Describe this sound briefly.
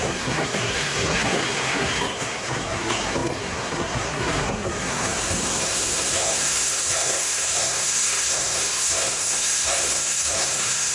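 Passenger coaches rolling past on the rails with a steady rumble and clicking of wheels.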